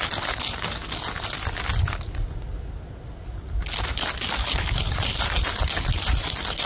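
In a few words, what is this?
brush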